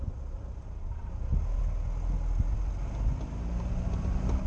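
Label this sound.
car engine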